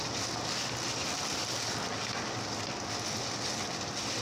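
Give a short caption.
Clear plastic food-prep gloves crinkling and a wet minced pork mixture squelching as hands knead and squeeze it into patties over a stainless steel bowl, a steady crackle with many small clicks.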